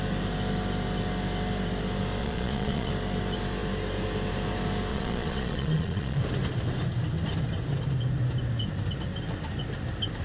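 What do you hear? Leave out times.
Polaris Ranger XP 1000 UTV heard from inside the cab.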